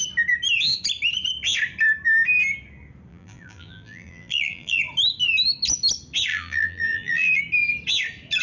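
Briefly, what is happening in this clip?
Oriental magpie-robin (kacer) singing in full voice.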